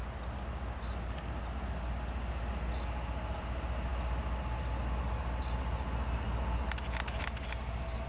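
Diesel freight locomotives approaching, a low steady rumble growing slightly louder. Short high chirps recur about every two seconds, and a faint steady tone and a cluster of clicks come in over the last few seconds.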